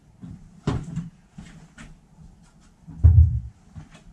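Scattered clicks and metallic knocks of engine parts and tools being handled in an engine bay, with a sharp knock about a second in and a heavier dull thud about three seconds in.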